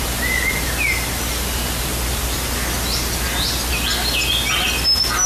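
Water birds calling over a steady hiss: two short sliding calls in the first second, then a busier run of short high calls from about three seconds in.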